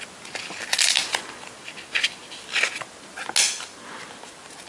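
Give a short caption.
Pages of a paper sticker book being flipped and handled: a series of short rustles and flicks, spaced irregularly.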